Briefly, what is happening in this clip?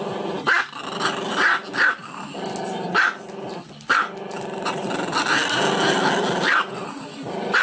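Small long-haired dog with its head thrown back, vocalizing without pause.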